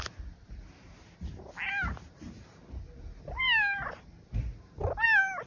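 Silver Bengal cat meowing three times: a short meow about two seconds in, then two longer meows that dip and level off. Low rustling and thumps sound in between.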